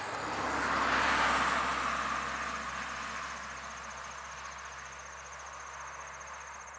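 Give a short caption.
Cars passing on a two-lane road.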